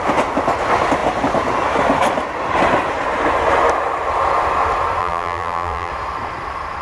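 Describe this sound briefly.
Blue passenger coaches of an Indian Railways express rolling past, their wheels clacking over the rail joints.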